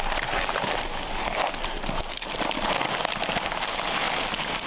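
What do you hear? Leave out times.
Dry twigs, branches and needle litter crackling and scraping, with clothing rustling, as a person crawls on hands and knees through a tight gap under low, dead branches: a dense, continuous crackle.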